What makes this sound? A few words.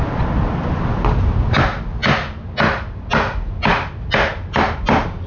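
mallet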